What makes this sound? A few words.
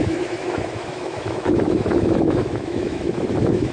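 wind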